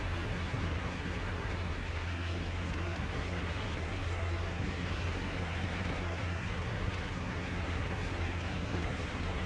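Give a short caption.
Single-engine light airplane's piston engine and propeller running at full power through the takeoff and climb, a steady loud drone with a constant low hum, mixed with heavy wind rush on a wing-mounted microphone.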